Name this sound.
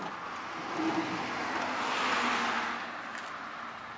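car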